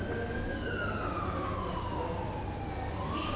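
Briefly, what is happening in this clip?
Emergency-vehicle siren wailing.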